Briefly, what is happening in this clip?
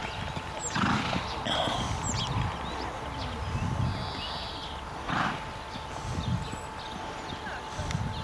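A horse's hooves thudding dully in the sand of a riding arena as it trots and canters under a rider. A few sharp clicks stand out.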